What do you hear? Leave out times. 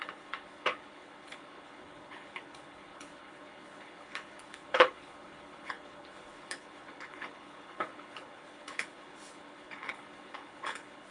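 A wrench clicking and clinking on the steel spindle of a pedal as the pedal is unscrewed from a one-piece bicycle crank. The sharp metallic clicks come at irregular intervals.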